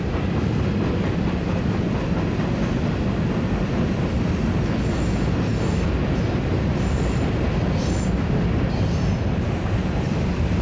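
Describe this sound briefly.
Freight cars of a manifest train rolling past, with a steady loud rumble of steel wheels on the rails.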